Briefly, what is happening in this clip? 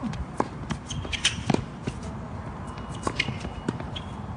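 A tennis rally on a hard court.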